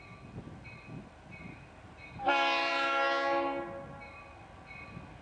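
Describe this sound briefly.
Air horn of a CSX freight led by an ex-Seaboard SD50 locomotive, blowing a chord of several notes in the grade-crossing pattern: long, long, short, long.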